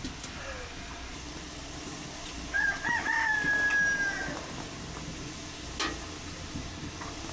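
A rooster crows once about three seconds in, a call held for nearly two seconds. A single sharp click follows a little later.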